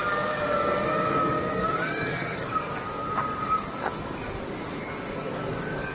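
Electric motor and propeller of an E-flite Cessna 150 RC model plane whining in flight, the pitch drifting slightly and the sound slowly fading as the plane moves away.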